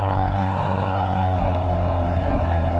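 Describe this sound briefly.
Trailmaster Hurricane MB200X minibike's Tillotson 225 cc single-cylinder engine running at road speed under the rider.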